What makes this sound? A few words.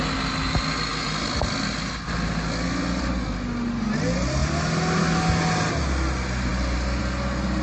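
wheel loader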